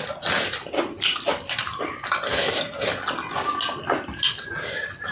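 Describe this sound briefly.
A man eating rice and chicken curry by hand close to the microphone: irregular wet chewing and mouth smacks, with his fingers squishing and mixing rice on the plate.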